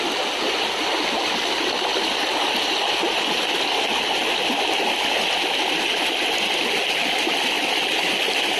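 A small river flowing, a steady rush and gurgle of water running past the bank.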